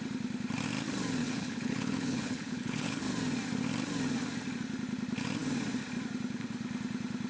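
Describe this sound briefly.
Yamaha XV400 Virago's air-cooled V-twin engine running.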